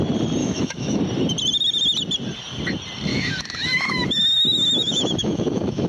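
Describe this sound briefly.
Laysan albatrosses courtship dancing, giving two high, wavering calls with a short falling call between them, over a steady rumble of wind on the microphone.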